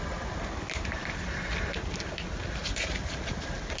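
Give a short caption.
Red insulation tape being wrapped into a tube with the sticky side out: faint, scattered crackles and clicks as the tape sticks to itself and peels off the fingers.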